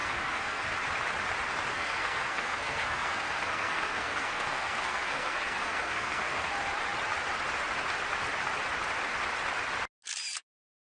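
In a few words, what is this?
applause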